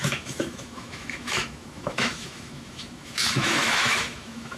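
Handling noises as a paper certificate is fetched: a few light taps and knocks, then a rustle lasting about a second, starting about three and a half seconds in.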